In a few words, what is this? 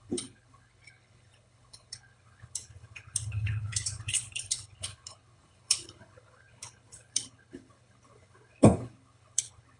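gun parts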